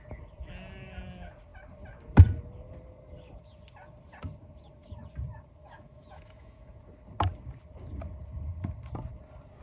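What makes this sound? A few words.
chicken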